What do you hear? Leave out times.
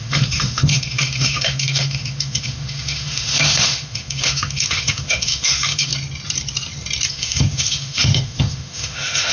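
Irregular metallic clicks, taps and clinks as a microwave-oven magnetron's sheet-steel frame, cooling fins and perforated filter box are handled and pried apart by hand.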